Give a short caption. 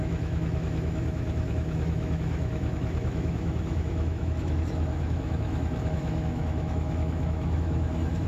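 John Deere 630's two-cylinder engine running steadily under load, heard close to the upright exhaust stack, while the tractor pulls a finish mower.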